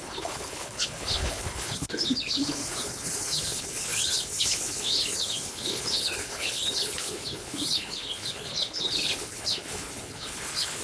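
Small birds chirping, many short high calls in quick succession and overlapping, over a light background hiss.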